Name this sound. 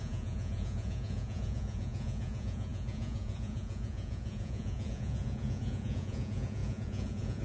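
motorcycle engine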